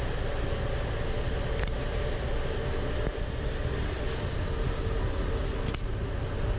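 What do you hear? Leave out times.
Cabin noise of a Scania K230UB bus on the move, its 8.9-litre five-cylinder DC9 diesel and ZF six-speed automatic heard from inside.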